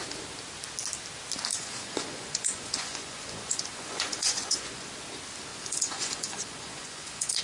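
Irregular small clicks and snaps of a Beyblade's parts being worked by hand while trying to push a stuck top piece out, the loudest click about halfway through. The part is still stuck and does not come free.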